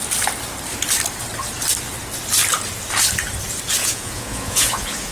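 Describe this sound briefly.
Water dripping into shallow floodwater.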